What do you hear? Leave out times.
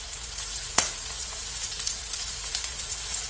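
Bean sprout and shrimp omelette frying in a pan: a steady sizzle with scattered pops and crackles at irregular intervals.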